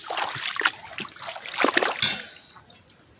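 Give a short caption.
Hands scooping and slapping through wet mud and shallow water.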